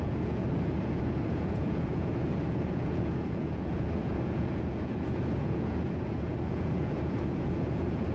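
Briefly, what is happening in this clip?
Steady cabin noise inside a Boeing 737-800 airliner: its CFM56-7B turbofan engines and the airflow make a loud, even, low hum that does not rise or fall.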